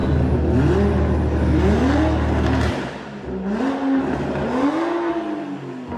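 Toyota Supra Mk5's engine revving in short blips, its pitch rising and falling about once a second as the car creeps slowly off the road onto a rough driveway. A steady low hum underneath drops away about three seconds in.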